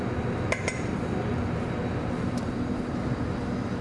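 Steady hum and hiss of a commercial kitchen's ventilation, with two quick metallic clinks of cookware about a second in and a faint tick a little later.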